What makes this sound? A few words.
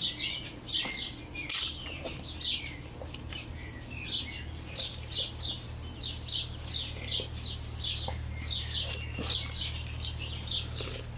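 birds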